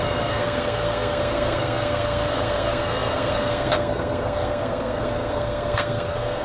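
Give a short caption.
JY-2025 automatic lathe with cross-drilling spindle and dividing device running, a steady machine hum with a constant tone.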